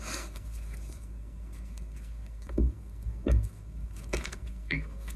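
Paper handled on a craft table: a brief soft rustle, then four or five light knocks on the tabletop, the loudest about three and a half seconds in.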